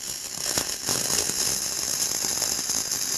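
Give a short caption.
Flux-core arc welding with 0.045 wire, laying a fill pass on a 5-inch pipe: a steady crackling sizzle dotted with sharp pops as spatter flies. It starts abruptly as the arc is struck and cuts off when the arc is broken.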